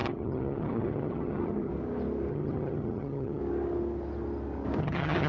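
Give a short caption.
Aircraft engines droning steadily.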